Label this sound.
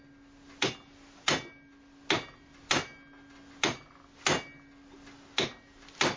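hammer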